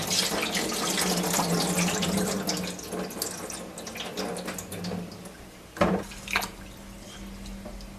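Cloudy rice-rinse water poured out of a clay donabe rice pot, splashing onto a stainless steel sink and dying away over about six seconds. Then two sharp knocks about half a second apart, and faint swishing of a hand stirring the rice in water.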